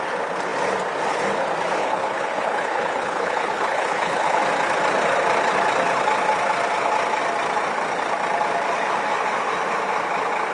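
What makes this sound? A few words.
bus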